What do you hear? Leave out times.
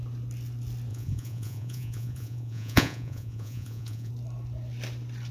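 A metal utensil clinking and scraping against an aluminium sheet pan as large pieces of smoked pork are pushed and turned on it.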